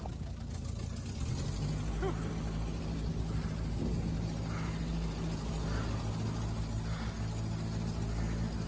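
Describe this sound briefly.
Jet boat's Ford/Kodiak 2.4-litre inline-four engine driving a Hamilton 751 water jet, running under way with water rushing past the hull.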